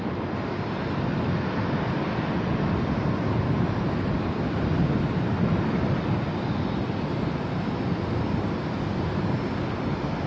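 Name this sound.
jet airliner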